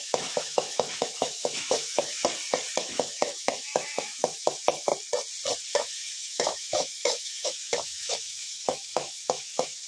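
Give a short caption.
Shallots and chicken blood frying with a steady sizzle in a metal pot.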